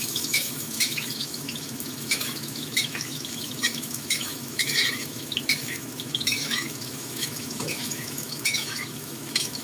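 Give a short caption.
Eggplant pieces frying in oil in a wok, sizzling and crackling, with a metal spatula knocking and scraping against the pan.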